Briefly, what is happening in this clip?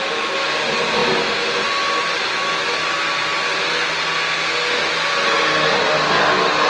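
Handheld angle grinder with a disc pad running steadily against the edge of a granite slab: a constant motor whine with grinding hiss as the edge is finished.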